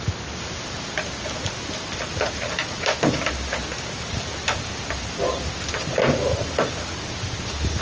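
Scattered light clicks and taps from a plastic toy radio-control transmitter being handled, with one louder knock about five and a half seconds in.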